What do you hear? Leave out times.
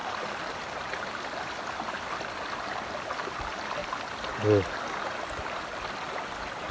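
Shallow water trickling and gurgling over rocks as a steady wash.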